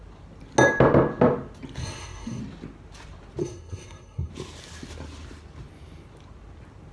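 A glass mug set down on a wooden table: a quick cluster of four sharp clinks with a short ring about half a second in, then fainter scattered tabletop noises.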